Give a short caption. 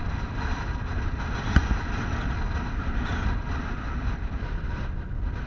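Strong wind blowing across the microphone as a steady, dense rumble, with a faint steady high whine over it and a few sharp knocks scattered through.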